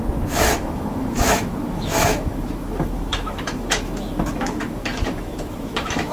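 Chain being re-tensioned on a Husqvarna 545 Mark II chainsaw with a hand tool: three short rasping strokes in the first half, then a series of light metallic clicks.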